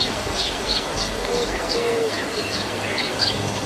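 Several birds calling: a steady scatter of short high chirps and little sliding whistles, with two low hooting calls about halfway through.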